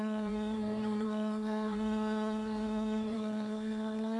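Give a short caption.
Electric motor and propeller of a radio-control warbird model, heard from a camera on board: a steady whine that rises in pitch and settles back several times with the throttle.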